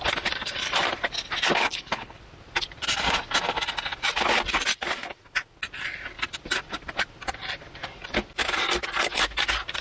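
Snap-off utility knife blade scraping and slicing through Depron foam sheet in irregular strokes, with small clicks and taps of a steel ruler being set down and held on the foam.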